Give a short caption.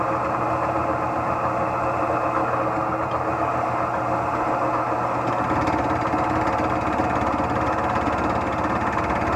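Harbor Freight mill-drill-lathe running steadily while its fly cutter takes a light pass across a metal part held in the milling vise.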